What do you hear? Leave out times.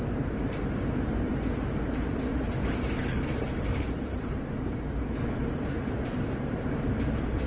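Solaris Urbino 12 IV Hybrid city bus driving, heard from inside the cabin: a steady rumble of drivetrain and road noise with a few steady low tones, and scattered light clicks throughout.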